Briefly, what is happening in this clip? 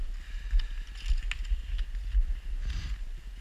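Footsteps of a person and a leashed husky walking on packed snow and slush, with irregular clicks and knocks over a steady low rumble from the body-worn camera.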